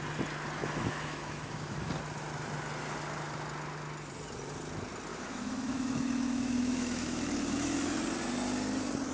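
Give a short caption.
Single-deck diesel bus engine idling steadily at the stop.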